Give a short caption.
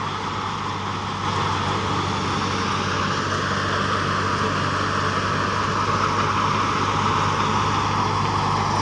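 Tractor-powered wheat thresher running: a steady low engine drone under the thresher's loud high hum.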